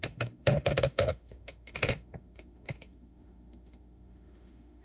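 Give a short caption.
Handling noise.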